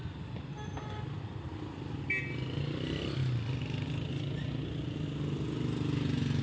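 Street traffic: a motor vehicle engine running close by, its hum rising in pitch and getting louder in the second half, with a short high squeak about two seconds in.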